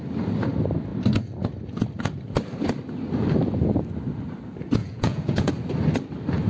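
Fireworks exploding: an irregular string of sharp bangs and crackles, coming in clusters, over a continuous low rumble.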